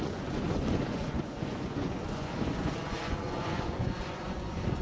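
Westland Lynx helicopter flying past, its rotor and turbine engines making a steady noise with a faint steady whine above it.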